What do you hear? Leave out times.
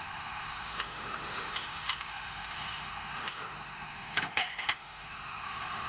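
Food sizzling on a camp stove or grill, a steady hiss, with scattered metal clinks and taps of cookware and utensils.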